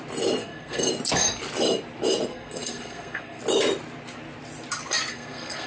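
Eating sounds: chewing and mouth noises, with a few sharp clinks of cutlery against a plate.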